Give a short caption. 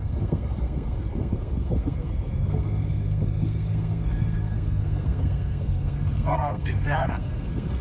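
Vehicle engine and tyres running over rough ground.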